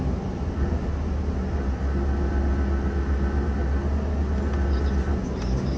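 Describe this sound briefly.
Engine and road noise inside a moving city bus: a steady low drone whose engine note rises and falls as the bus pulls through traffic.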